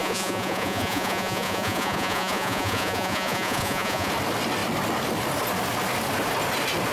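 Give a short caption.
Belt conveyor and other machinery of an alluvial cassiterite (tin sand) separating plant running, making a steady, dense mechanical noise without letup.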